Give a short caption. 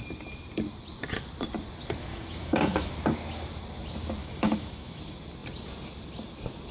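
Scattered clicks and knocks of hands working braided vacuum hoses off metal hose fittings and clamps, with a few louder knocks.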